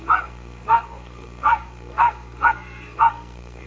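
A dog barking over and over in a steady rhythm, seven short barks spaced a little more than half a second apart.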